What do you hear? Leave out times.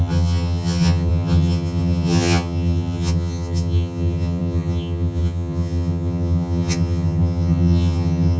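Scissors snipping through radish leaves and stems.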